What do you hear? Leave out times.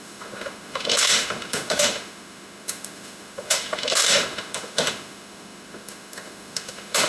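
Original Odhner pinwheel mechanical calculator being worked by hand: setting levers moved and the crank turned, each action a short run of sharp clicks and clatter.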